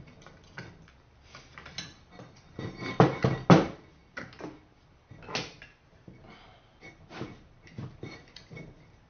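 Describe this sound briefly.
Metal parts and tools handled on a workbench: irregular clinks, knocks and clatter.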